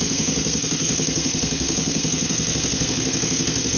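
Burnac Vulcan model steam engine running steadily on a low-pressure supply of about 10 to 15 psi from a hose, giving a rapid, even beat of exhaust puffs.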